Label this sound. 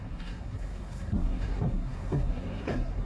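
hammer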